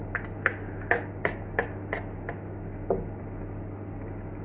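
A string of short lip smacks and mouth clicks from someone tasting a blended chickpea sauce, about eight in quick succession, stopping about three seconds in, over a steady low hum.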